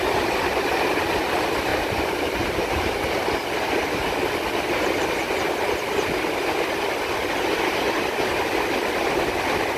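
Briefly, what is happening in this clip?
Ocean surf breaking on the shore: a steady, continuous rush of waves.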